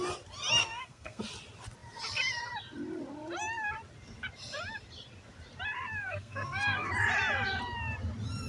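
Several young kittens mewing: many short, high, thin mews in quick succession, sometimes overlapping.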